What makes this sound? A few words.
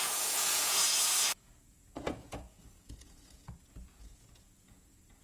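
hiss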